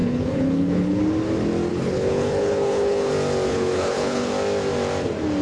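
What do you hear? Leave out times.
Early-1970s Dodge pickup's engine at full throttle pulling a weight-transfer sled.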